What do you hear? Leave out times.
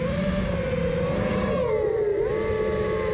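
The brushless motors and propellers of an iFlight Nazgul Evoque 5-inch freestyle FPV quadcopter whine in flight, their pitch rising and falling with the throttle.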